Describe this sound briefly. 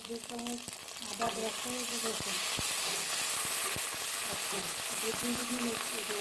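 Onions and ginger-garlic paste sizzling in hot oil in a metal pan, stirred with a wooden spatula that knocks and scrapes against the pan. A few brief, faint pitched sounds come through in the background.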